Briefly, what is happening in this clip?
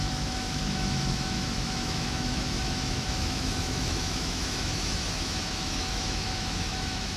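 Diesel-electric locomotive approaching under power: a low engine rumble with a steady rushing noise of the train, and a faint steady tone above it.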